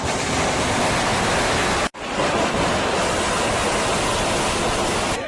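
A long string of firecrackers going off, a loud, dense, unbroken crackle of bangs that smothers the speech at the microphone. It breaks off for an instant about two seconds in.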